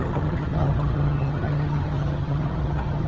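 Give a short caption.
TVS King auto-rickshaw (bajaj) engine running steadily while the vehicle drives along the road, heard from inside the open passenger cabin, with road and traffic noise. The level is even throughout, with a steady low hum.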